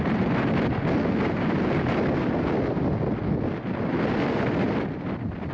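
Strong wind blowing across the microphone in a sustained gust, a dense low rush that eases slightly near the end.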